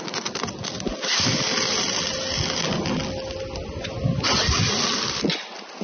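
A whole raw duck handled on a round wire grill rack: rustling and light clicks of skin and wire, with a stretch of hiss in the middle.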